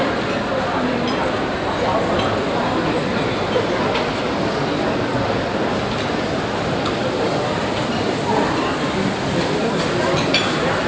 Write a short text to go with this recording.
Inside the shopping mall Limbecker Platz. The sound of people and cooking in the fast food department first floor. Im Einkaufszentrum Limbecker Platz. Der Klang von Menschen und diversen Fast Food Küchen in der Essensabteilung auf der ersten Etage. Projekt - Stadtklang//: Hörorte - topographic field recordings and social ambiences